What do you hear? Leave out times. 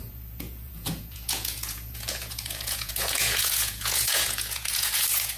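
Foil wrapper of a Magic: The Gathering Modern Horizons 2 collector booster pack crinkling and tearing as it is opened by hand.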